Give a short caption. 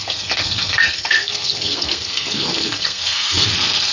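Shredded spiny gourd frying with a steady sizzle in a kadai as a spatula stirs tomato sauce through it, with a few sharp clicks and scrapes of the spatula against the pan.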